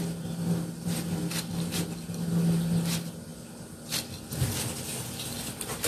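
Kitchen knife cutting into a peeled pineapple on a wooden cutting board: a series of short, crisp cuts, with a sharper knock near the end. A low steady hum runs under the first half.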